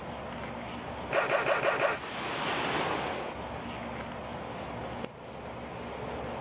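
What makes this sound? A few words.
dust flame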